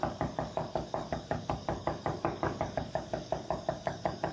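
Chef's knife rough-chopping garlic on a wooden cutting board: quick, even knocks of the blade on the wood, about six a second.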